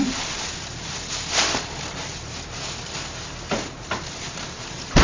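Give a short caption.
Thin plastic carry-out bag rustling and crinkling as it is handled and tied shut.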